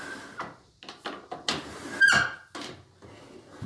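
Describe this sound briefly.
A bandsaw's black plastic carry handle being fitted onto the saw's housing. A few sharp plastic clicks and knocks.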